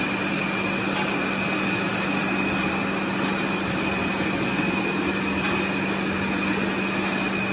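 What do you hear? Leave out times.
A 40-bottle-a-minute carbonated soft drink bottling machine running: a steady mechanical hum with a few held tones and faint scattered clicks.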